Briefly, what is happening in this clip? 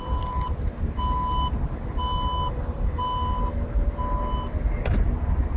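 Škoda Octavia III's electric tailgate closing by remote.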